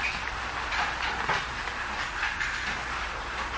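Steady background hiss with a low hum under it, flickering slightly, in a pause between sentences of a spoken lecture.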